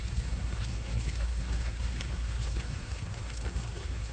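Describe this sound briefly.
Steady low rumble of wind and handling noise on a handheld camera's microphone as it is carried along at walking pace, growing a little louder over the stretch, with a few faint clicks.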